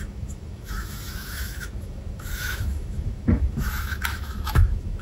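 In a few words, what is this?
grooming brush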